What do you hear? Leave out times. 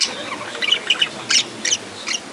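A group of budgerigars chattering: a steady run of short, quick chirps and warbles, with a few sharp clicks among them.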